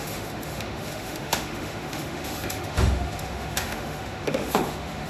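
Cling film being pulled from its roll and pressed around a tray: light crinkles and scattered clicks, with one dull thump about halfway through.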